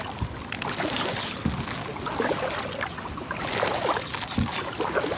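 Double-bladed paddle stroking through calm water beside a small canoe: faint splashes and drips from the blades, with a swell of water noise about a second in and again near four seconds.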